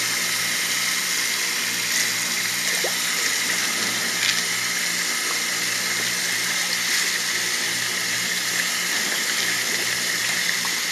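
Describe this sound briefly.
Steady splashing of water pouring from a PVC return pipe into a tilapia tank, with a low, steady pump hum underneath.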